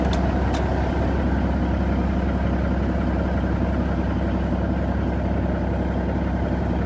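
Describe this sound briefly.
Caterpillar diesel engine of a 1993 Peterbilt 379 idling steadily.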